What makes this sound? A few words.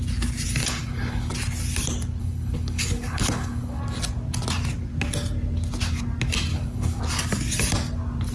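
trading cards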